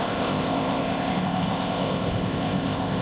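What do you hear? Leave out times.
Steady mechanical rumble with a constant low hum.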